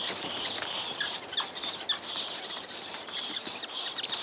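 Sociable weavers chattering: a steady stream of many short, high chirps.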